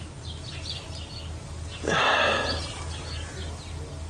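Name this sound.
metal clank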